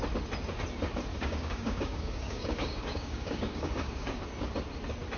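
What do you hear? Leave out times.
Toy steam locomotive running along a plastic track while pulling wagons: a steady running rumble with irregular clicking of the wheels over the track.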